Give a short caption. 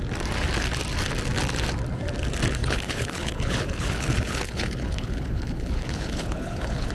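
Plastic bags of packaged candy crinkling and rustling as they are handled and pulled from a display bin, in irregular waves, with a steady low rumble underneath.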